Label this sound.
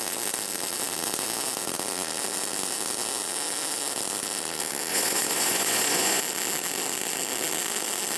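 welding arc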